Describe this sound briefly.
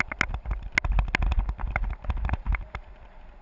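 Mountain bike clattering and rattling over a rough dirt singletrack on the way down, heard from a GoPro riding along: a dense run of sharp knocks and clicks over a low rumble of wind on the microphone. The clatter thickens on rougher stretches and thins out on smoother ones.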